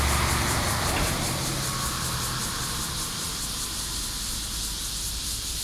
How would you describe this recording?
In the woods, It has now become residential, Traffic Sound, Cicadas cry, Sony PCM D50+ Soundman OKM II